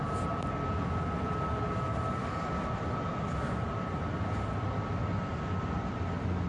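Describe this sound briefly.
Long Island Rail Road M3 electric multiple-unit train running at speed, heard from inside the rear car: steady rail and running noise with a thin high whine.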